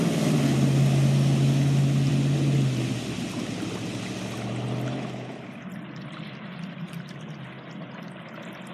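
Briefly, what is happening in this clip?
Ford F-150 pickup engine running at low speed as the truck crawls over a rutted, muddy trail, its pitch stepping and rising with the throttle, with a few sharp knocks from the tyres and suspension over rocks.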